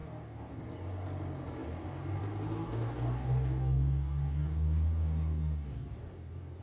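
A motor vehicle's engine running with a low rumble, loudest from about three to five and a half seconds in, then falling away.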